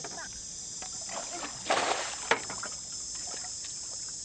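Shallow muddy water splashing and sloshing as a black plastic bucket is pushed and tipped through it, loudest about two seconds in, followed by a sharp knock. A steady high buzz of insects runs underneath.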